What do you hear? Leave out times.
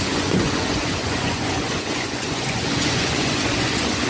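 Strong dust-storm wind blowing steadily through trees, an even rushing hiss.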